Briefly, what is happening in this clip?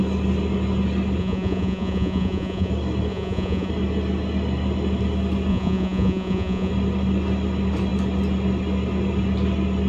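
Steady low machine hum with faint steady tones above it, unchanging throughout, and a few faint clicks.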